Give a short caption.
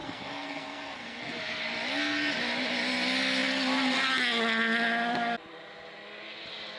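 Rally car engine revving hard and rising in pitch through several gear changes as the car slides past on gravel.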